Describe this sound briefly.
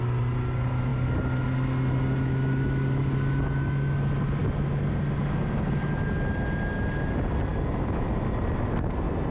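Outboard motor on a small fishing boat.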